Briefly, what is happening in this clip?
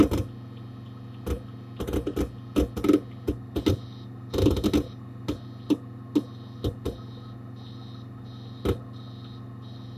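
Hard disk drive inside a Dell Dimension 4700 desktop working: rapid clicking and rattling bursts of head seeks.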